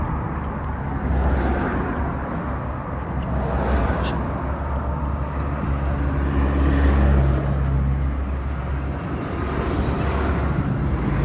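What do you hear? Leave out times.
Road traffic going by: a low rumble of passing cars that swells and fades several times.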